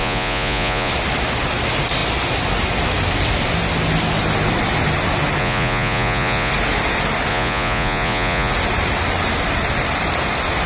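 Electric arc welding: the arc crackles and sizzles steadily, with one sharper pop about two seconds in.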